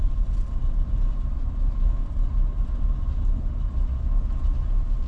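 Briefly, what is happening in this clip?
2017 Mercedes-Benz Citaro city bus driving steadily, its 7.7-litre six-cylinder diesel engine and tyres making a loud, even low rumble with a thin steady whine above it.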